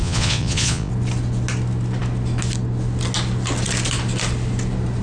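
Soft rustling and scattered light clicks of something being handled, over a steady low electrical hum.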